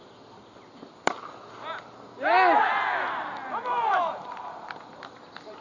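A single sharp crack of a cricket bat striking the ball about a second in. About a second later several players shout at once for roughly two seconds.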